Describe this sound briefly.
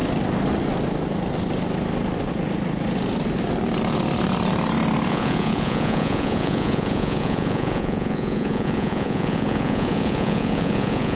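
Racing go-kart engine running continuously at race speed, heard onboard the kart, with no breaks in the sound.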